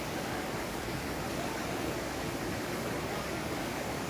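Fast-flowing floodwater rushing through a street, a steady, unbroken rush of water.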